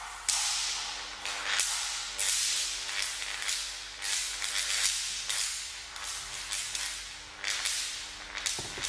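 High-voltage flashover arcs cracking sharply and repeatedly across a disc insulator during a dry power-frequency flashover test, irregularly about one or two cracks a second, over a steady low hum.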